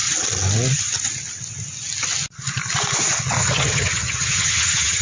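Shallow water in a flooded rice paddy sloshing and splashing among the rice stalks.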